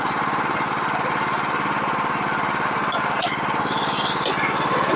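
Small gas engine of a portable bandsaw sawmill running steadily while the saw head is pushed along, edging a board. A few sharp clicks come about three to four and a half seconds in.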